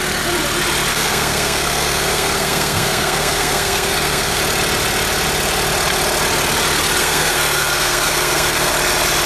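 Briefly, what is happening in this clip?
Renault K4M 1.6 16-valve four-cylinder petrol engine idling steadily.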